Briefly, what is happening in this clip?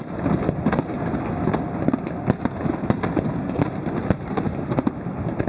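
Fireworks display: many bangs and crackling bursts in quick, irregular succession.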